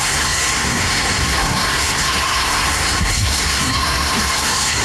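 Cordless handheld vacuum cleaner running steadily with a brush attachment, a constant hiss with a whining motor tone, as it is drawn over a cat's fur; a low thump about three seconds in.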